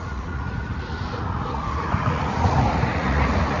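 Steady low background rumble with no distinct sounds standing out.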